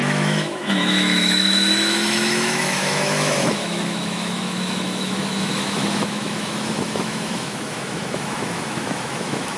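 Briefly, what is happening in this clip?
Cars accelerating hard side by side, heard from inside one car's cabin.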